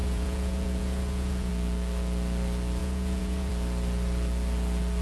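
Steady electrical mains hum with a faint hiss, unchanging throughout; no crowd noise or voices.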